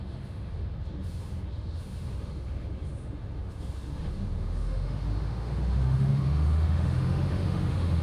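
Renault PR100.3 bus's 9.8-litre turbocharged six-cylinder diesel heard from inside the cabin, running under load and getting louder about five and a half seconds in, with a faint whine that rises and then falls above the engine hum.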